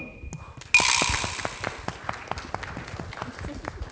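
Audience applauding a correct answer. The clapping starts suddenly about a second in and fades away, thinning to scattered separate claps near the end.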